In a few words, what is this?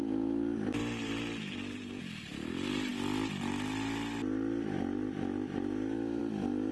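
go-kart engine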